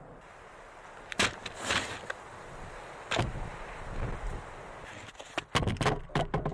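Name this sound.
cordless drill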